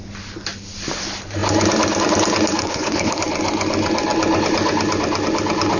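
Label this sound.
sewing machine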